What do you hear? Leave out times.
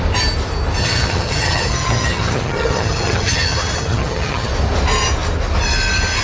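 Cascade and Columbia River Railroad freight train rolling by with a steady heavy low rumble, its wheels squealing high on the rails off and on.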